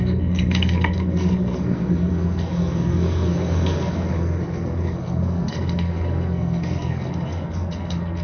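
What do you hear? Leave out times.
A kitten batting a plastic drinking straw about on a tile floor.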